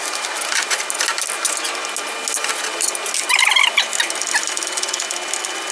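Scattered small clicks and metallic clinks of a screw and screwdriver being handled and worked into a scooter's plastic body panel, with a short burst of clinking about two-thirds of the way through.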